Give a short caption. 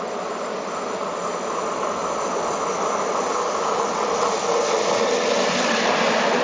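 Electric-hauled trains on the Brenner line: one approaches and runs past with a steady rolling rumble that builds.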